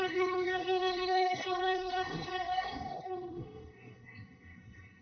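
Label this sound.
train horn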